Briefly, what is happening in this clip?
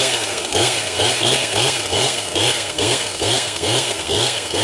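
Backup chainsaw cutting into a dead leaning tree to finish the felling.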